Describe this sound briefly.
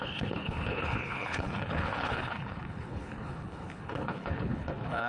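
Aerial fireworks display: a run of irregular bangs and crackles from bursting shells, with a few long high whistles that slide slowly downward.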